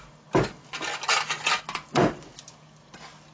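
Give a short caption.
Raw pork loin being rubbed with olive oil by hand and turned in a stainless steel roasting pan: the meat and hands knock and scrape against the metal pan in irregular clunks.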